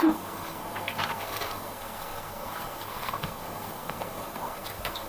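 A person eating, with two short closed-mouth 'mm-mm' sounds near the start, then faint scattered clicks and crackles of hands tearing apart a piece of food.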